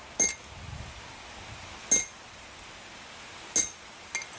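Hand hammer striking a chisel held on a steel horseshoe on the anvil, cutting in the mane lines: four sharp ringing metal strikes, the first three about a second and a half apart and a lighter fourth just after the third.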